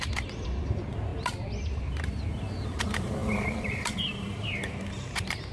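Toy Glock pistol shooting at plastic bowling pins: a series of sharp snaps, irregularly spaced, some in quick pairs.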